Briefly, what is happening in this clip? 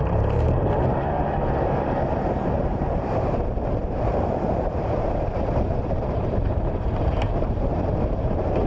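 UTV engine running under way along a dirt road, with tyre and road noise.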